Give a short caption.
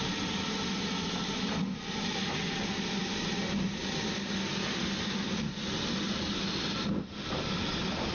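BR Standard Class 4 2-6-4 tank steam locomotive hissing steadily as it stands at and moves slowly along the platform.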